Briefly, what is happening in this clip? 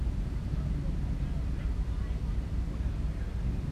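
A steady low rumble of engines idling.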